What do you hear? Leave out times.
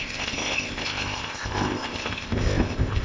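Mountain bike clattering down a loose, dusty dirt trail: tyres rolling and crunching over powdery dirt and stones, with the chain and frame rattling continuously, picked up by a camera mounted on the bike.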